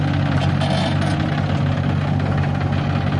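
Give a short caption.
Diesel engine of a farm tractor or backhoe loader running steadily at an even, low speed, with a few short knocks and clanks over it.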